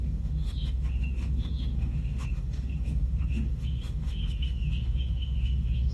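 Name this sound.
bird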